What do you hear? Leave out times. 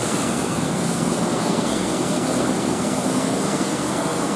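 Busy road traffic on a wet road: motorcycles and large intercity buses passing, with tyre hiss on the wet asphalt.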